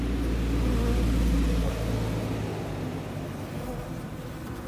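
Many honeybees buzzing in a wavering hum, with a low rumble underneath that stops about two seconds in.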